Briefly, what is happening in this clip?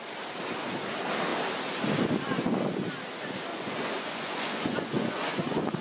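Typhoon wind blowing hard through trees and over corrugated tin roofs in loud, rising and falling gusts, with wind-driven rain.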